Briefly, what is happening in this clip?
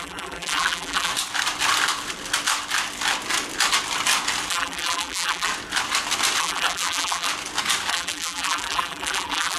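Several Rubik's Cubes being turned rapidly at the same time in a speed-solving race: a dense, continuous stream of plastic clicking as the cube layers are twisted.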